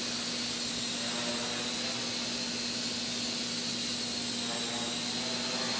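Small quadcopter's motors and propellers whirring steadily in flight, with a high whine that drifts slightly lower in pitch and a steady low hum beneath.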